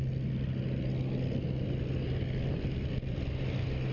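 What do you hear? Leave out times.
Small single-engine jump plane's engine droning steadily inside the cabin.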